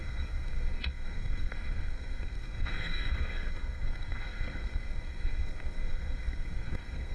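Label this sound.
skis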